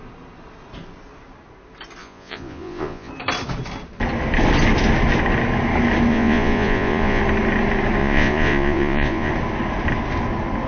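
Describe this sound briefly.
Tram running along its rails, heard from the driver's cab: a steady rumble with a few sharp clicks.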